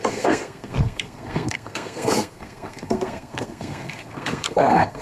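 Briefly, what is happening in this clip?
Close-miked eating: two people chewing and biting rice, fish curry and singju by hand, irregular wet smacks, clicks and crunches.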